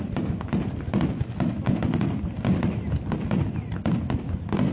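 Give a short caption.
Aerial fireworks shells bursting in a rapid barrage.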